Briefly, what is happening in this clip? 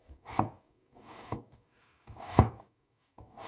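Stainless steel cleaver chopping through potato onto a plastic cutting board.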